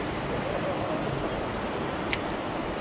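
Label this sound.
ambient noise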